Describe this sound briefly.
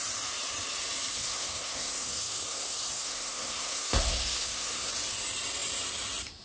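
Airbrush spraying paint.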